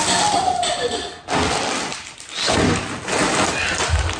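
Plastic packaging bag rustling and crinkling as it is handled, with a sharper crackle about three seconds in.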